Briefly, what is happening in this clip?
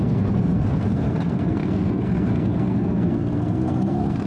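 Dirt bike engine running and idling.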